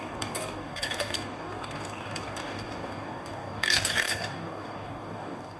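Watermelon juice with ice being ladled into a glass: liquid pouring and splashing, with ice and the ladle clinking against the glass, the loudest clatter about four seconds in, over a steady low hum. The sound fades out at the end.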